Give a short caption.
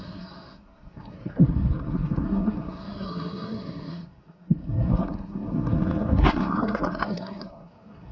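Underwater breathing through a diver's scuba regulator.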